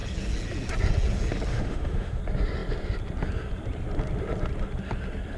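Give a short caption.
Mountain bike riding a dirt trail, heard from a chest-mounted action camera: a steady rumble of wind buffeting and tyre noise, broken by scattered sharp knocks and rattles over bumps.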